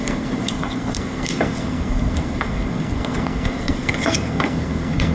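Scattered light clicks and taps of hands handling a small robot kit's metal-and-acrylic chassis and its motor cables, with a sharper click about a second in and another near the end.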